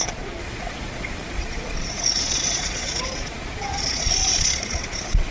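Muffled underwater pool sound picked up through a submerged camera: a soft hiss that swells several times, faint short squeaks, and a single low knock near the end.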